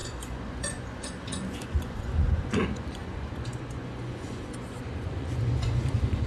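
Forks and spoons clicking and scraping against plates as noodles are eaten quickly, in scattered light clinks. Underneath runs a low rumble that swells briefly about two seconds in and grows louder again in the second half.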